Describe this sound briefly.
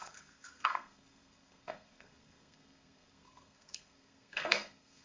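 Satin ribbon and its plastic spools being handled on a tabletop.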